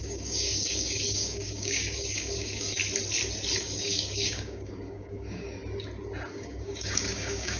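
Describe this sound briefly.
Water spraying from a handheld shower sprayer onto a wet Angora rabbit's fur and into a plastic tub of water.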